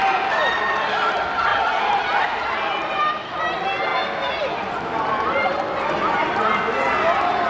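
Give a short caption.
Voices carrying across an athletics stadium, calling and shouting without a break.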